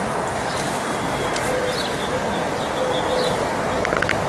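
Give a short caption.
Domestic hens clucking softly while foraging, a faint, steady run of low notes, with small birds chirping high above them and a few sharp clicks.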